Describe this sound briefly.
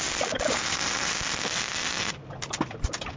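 MIG welding arc crackling on steel frame plates, stopping and restarting.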